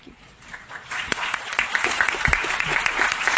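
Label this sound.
applause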